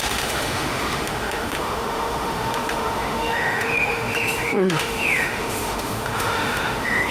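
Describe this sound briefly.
Small birds chirping and tweeting in short separate calls over a faint steady outdoor background.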